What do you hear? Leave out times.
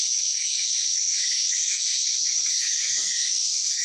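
Dense, continuous high-pitched twittering of swiftlet calls filling a swiftlet house. It comes from tweeter speakers playing lure calls, mixed with the edible-nest swiftlets roosting in the colony.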